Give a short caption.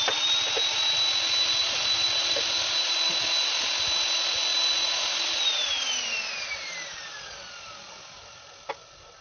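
Electric hand drill mounted in a homemade drill press, running with a steady high whine as it bores into a piece of wood.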